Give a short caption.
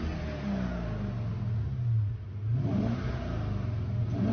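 Porsche 928 S4's 5.0-litre V8 revved several times, each rev climbing and falling back.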